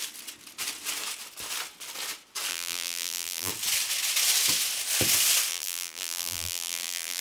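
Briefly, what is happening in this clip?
Aluminium foil and baking paper crinkling and rustling in irregular handfuls as they are wrapped and pressed by hand around a whole pumpkin, with short pauses between handlings.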